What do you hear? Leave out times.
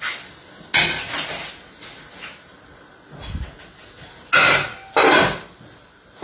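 Crockery and kitchen utensils being handled on a counter: a handful of separate knocks and clatters.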